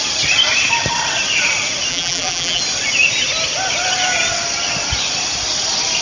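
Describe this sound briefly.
Outdoor chorus of many small birds chirping and trilling at dusk, a few lower whistled calls among them, over a steady high-pitched drone.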